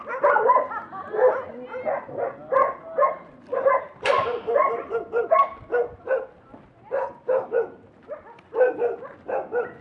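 Many dogs in a shelter barking and yapping at once, in a dense run of short overlapping barks, with one sharper, shriller sound about four seconds in.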